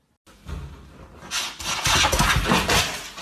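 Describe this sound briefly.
Noises from a Siberian husky at close range.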